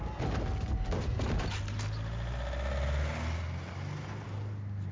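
Van engine running with a steady low drone, with a cluster of heavy thumps and knocks in the first two seconds.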